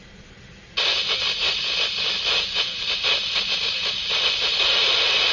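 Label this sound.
radio static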